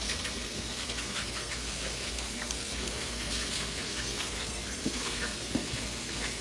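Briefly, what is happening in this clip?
Onion and bell pepper sautéing in a pot.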